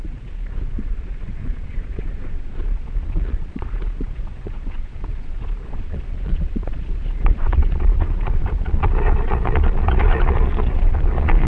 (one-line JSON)
{"title": "Kranenburgweg, Den Haag - hydrophone rec in the shore - wind moving the reeds", "date": "2009-05-10 18:42:00", "description": "Mic/Recorder: Aquarian H2A / Fostex FR-2LE", "latitude": "52.09", "longitude": "4.27", "altitude": "6", "timezone": "Europe/Berlin"}